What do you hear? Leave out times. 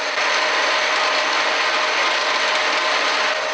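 Metalworking milling machine running: motor, belt drive and gearing whirring with a steady whine.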